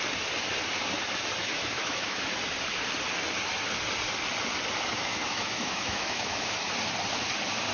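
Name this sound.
waterfall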